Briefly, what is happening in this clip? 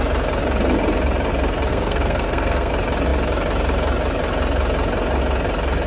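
Diesel farm tractor idling steadily with a low knocking rumble, while potatoes tumble out of the tipping trolley.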